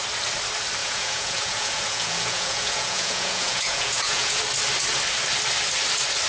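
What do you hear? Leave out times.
Beef frying in a hot pan: a steady sizzle that grows louder.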